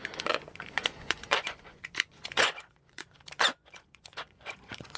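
Handling noise of small hardware: irregular clicks, rattles and crinkles at uneven spacing, as a drill bit is picked out and changed.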